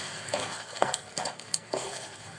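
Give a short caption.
A cooking spoon stirring thick spinach purée through spiced masala in a metal frying pan, with irregular short scrapes and knocks of the spoon against the pan.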